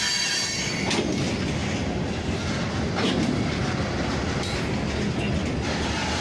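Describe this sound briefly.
Freight train cars rolling past.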